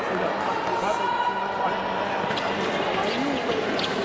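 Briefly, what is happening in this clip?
Sabre fencers' footwork thudding on the piste during an exchange, with sharp clicks clustering late on as the action closes.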